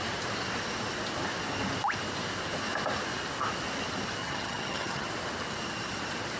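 Steady outdoor riverside ambience with faint high insect-like drones. About one and a half seconds in comes one quick rising chirp, then a few shorter chirps about a second later.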